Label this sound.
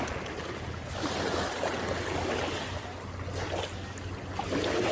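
lapping waves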